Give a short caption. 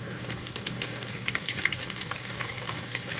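Forbidden rice puffing in a mesh strainer in oil at 400°F.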